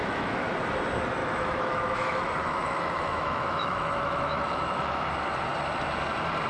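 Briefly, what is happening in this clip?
Radio-controlled model construction trucks and diggers working, their motors and truck sound modules running over a steady background noise.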